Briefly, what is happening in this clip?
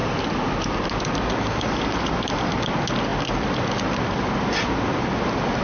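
Ferret crunching dry kibble.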